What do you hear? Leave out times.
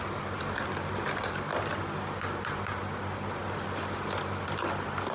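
Small plastic toy pieces being handled and set down.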